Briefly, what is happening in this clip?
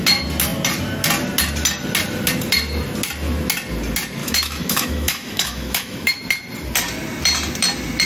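Farriers' hammers striking steel: many quick, irregular ringing strikes of varying loudness from several hammers overlapping, over a faint steady hum.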